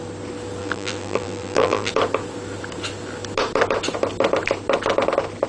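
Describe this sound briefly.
Metal spoon digging through compost in a plastic flower pot, clicking and knocking against the pot. The taps come in a quick flurry.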